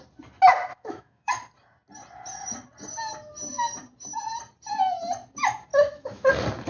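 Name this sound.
dog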